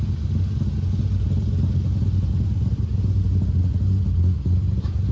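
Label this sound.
car engine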